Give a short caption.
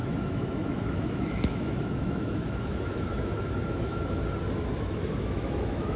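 Bombardier R179 subway car running between stations, heard from inside the car: a steady rumble of wheels on rail with a faint steady whine.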